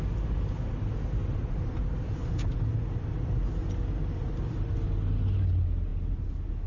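Car cabin noise while driving: a steady low rumble of engine and tyres on the road, with a single click about two and a half seconds in.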